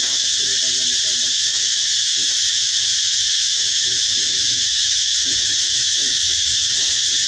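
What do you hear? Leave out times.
Steady, unbroken high-pitched drone of an insect chorus, with faint distant voices murmuring underneath at times.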